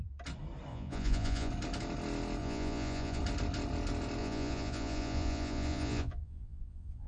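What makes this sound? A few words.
car starter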